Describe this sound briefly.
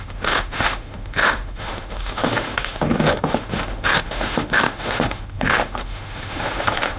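Scissors cutting through wrapping paper in an irregular run of short snips, some much louder than others.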